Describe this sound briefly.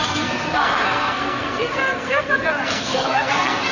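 Indistinct voices talking in a large, echoing indoor hall.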